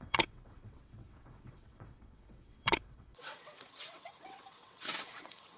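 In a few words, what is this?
water spray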